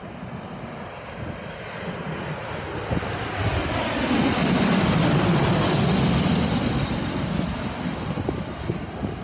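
McDonnell Douglas MD-90 airliner on landing approach passing low overhead, its two rear-mounted turbofan engines building to a loud rush with a high whine about halfway through, then fading as it descends toward the runway.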